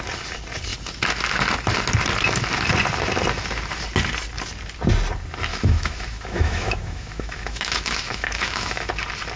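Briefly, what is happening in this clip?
Blocks of gym chalk crushed and crumbled by hand into chalk powder: soft, irregular crunching and crackling, broken by scattered sharp snaps as pieces break apart.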